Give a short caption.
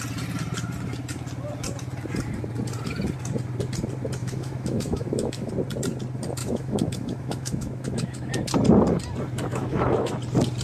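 Motorcycle engine running at a steady speed while riding.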